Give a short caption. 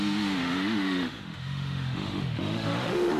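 Enduro dirt bikes revving hard on a climb, the engine note rising and falling again and again with throttle and gear changes, in several separate passes with brief drops in between.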